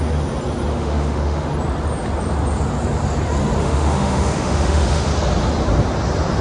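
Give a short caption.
An approaching train: a low rumble that grows steadily louder.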